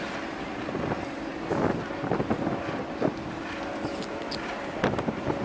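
Steady drone of a ferry's engines, with wind buffeting the microphone on the open deck. Scattered small clicks and one sharp knock about five seconds in.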